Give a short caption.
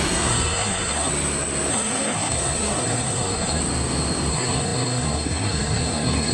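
Hino 500 dump truck's diesel engine labouring in a low gear as the truck creeps up a steep hill, a steady low drone with a steady high whine above it.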